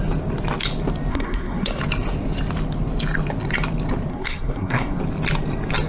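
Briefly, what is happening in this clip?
Close-miked chewing of braised pork belly.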